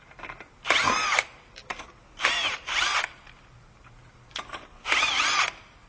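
Handheld power tool with a socket spinning lug nuts off a car wheel in four short runs of about half a second each, the motor's pitch rising and falling with each run.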